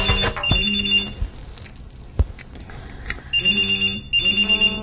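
Telephone ringing twice, each ring a pair of short bursts.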